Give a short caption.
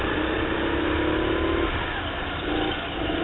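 Racing kart's motor heard onboard, its pitch climbing steadily under throttle and falling away sharply several times as the kart slows for corners.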